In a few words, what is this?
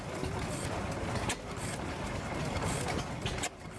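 stationary engine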